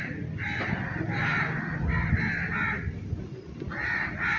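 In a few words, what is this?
crow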